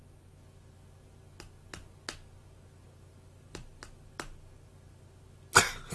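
Sharp clicks in two groups of three, each about a third of a second apart, over quiet room tone; a man bursts out laughing near the end.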